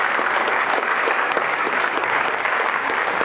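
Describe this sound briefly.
Audience applauding.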